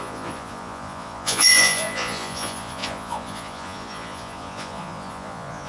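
A putted disc striking a disc golf basket's hanging chains: one sharp metallic clash about one and a half seconds in, ringing briefly as it dies away.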